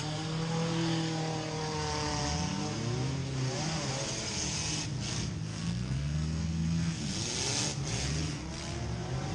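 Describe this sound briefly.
A demolition-derby car's four-cylinder engine, heard from inside the stripped-out cabin, revving up and falling back again and again as the car is driven hard back and forth.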